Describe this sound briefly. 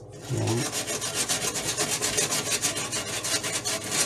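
A nearly dry metal mesh scouring pad scrubbed rapidly back and forth against the metal fan-cover wall inside an Emeril Lagasse Air Fryer 360, rasping as it scours off hardened grease splatter.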